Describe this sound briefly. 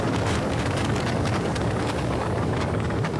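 Motorcycle engine running at a steady cruising pace while riding, with wind rushing over the microphone.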